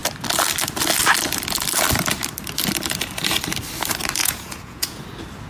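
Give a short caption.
Silver foil wrapper of a 2022 Topps Series 1 baseball card pack being torn open and crinkled by hand.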